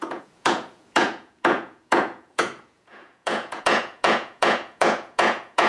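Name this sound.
chisel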